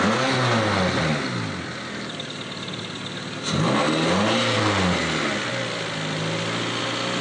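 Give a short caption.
1992 Honda Prelude's 2.2-litre four-cylinder engine idling and being revved: three quick blips of the throttle that rise and fall back to idle.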